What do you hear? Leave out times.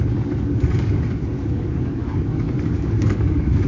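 Bus in motion, heard from inside: a steady low rumble of engine and road noise.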